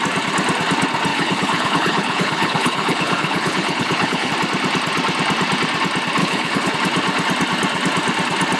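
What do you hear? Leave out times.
Antique 1930s Lauson single-cylinder boat engine running steadily, a rapid, even stream of firing beats.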